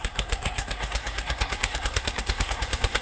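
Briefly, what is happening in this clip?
A tractor engine chugging with a fast, even beat, swelling louder a few times.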